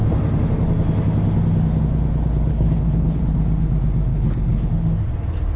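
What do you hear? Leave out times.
Caterpillar C15 twin-turbo diesel engine of a semi truck pulling a heavy load at road speed, heard from inside the cab as a steady low drone. Its pitch shifts briefly a few times.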